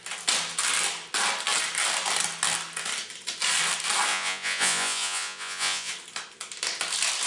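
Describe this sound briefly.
Thin plastic bags crinkling and rustling as they are pulled, twisted and tied tight around a head.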